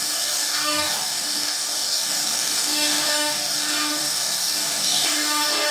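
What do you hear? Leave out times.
CNC router spindle carving a relief into a wooden plank.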